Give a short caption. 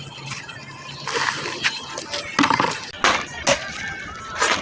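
Steel shovel scraping across a concrete slab and scooping gravel.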